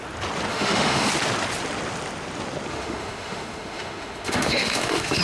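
Surf washing over a rock, then near the end a seagull's wings flapping hard in a rapid flurry with a short squawk as it is grabbed.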